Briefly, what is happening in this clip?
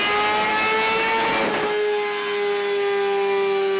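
2011 Kawasaki ZX10R's inline-four engine making two long full-throttle dyno pulls.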